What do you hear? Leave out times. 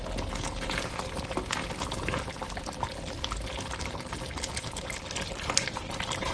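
Thick bitterleaf soup bubbling at a boil in a pot while a wooden spoon stirs it, with many small pops and wet sloshing throughout.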